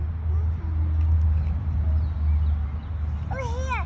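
A steady low rumble in the background, and near the end a short, high, wavering vocal sound from a toddler.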